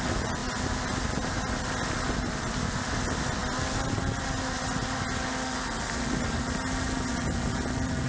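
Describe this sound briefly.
Motors and propellers of a radio-controlled aircraft, heard from its onboard camera.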